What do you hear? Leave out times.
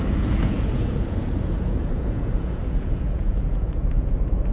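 Wind buffeting an action camera's microphone: a steady, fairly loud low rumble.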